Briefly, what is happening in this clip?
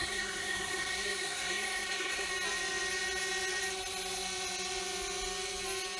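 DJI Spark quadcopter's propellers humming at a steady high pitch as it flies in and hovers close by while returning home to land.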